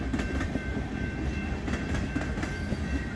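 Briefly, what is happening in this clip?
Freight train cars rolling past at a grade crossing, wheels clattering steadily on the rails as tank cars give way to empty centerbeam flatcars.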